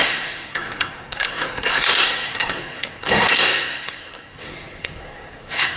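Sharp metallic clicks and knocks of tools working on bolts under a lifted car, as they are tightened with a torque wrench set to 100 Nm. The loudest come in clusters about one and a half and three seconds in.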